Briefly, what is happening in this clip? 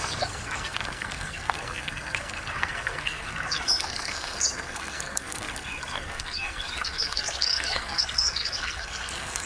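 Small songbirds singing in quick, high-pitched chirps and trills that come in irregular bursts, over the steady rush of a small stream.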